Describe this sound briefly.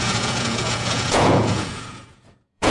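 Gunshots fired one at a time in an indoor shooting range, about fifteen at uneven intervals. Each is a sharp crack with a short echoing tail.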